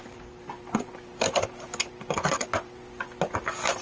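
Knife blade scraping and picking at the sealing tape on a cardboard box, a scattered run of small sharp clicks and short scratches.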